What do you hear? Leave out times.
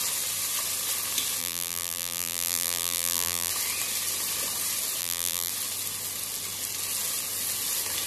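Onions and grated carrots with freshly added tomato paste sizzling steadily in oil in a pot, stirred now and then with a wooden spatula.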